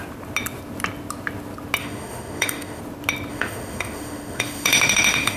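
Stainless steel muddler crushing blackberries and simple syrup in a glass tumbler, its head knocking against the bottom of the glass at intervals with a brief glassy ring. Near the end comes a quick run of rapid clinks.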